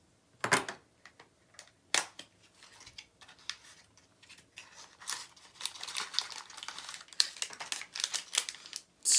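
A small cardboard blind box and its pin packaging being handled and opened: a few sharp clicks and taps, then a run of rapid crinkling and tearing, with a louder rustling tear near the end.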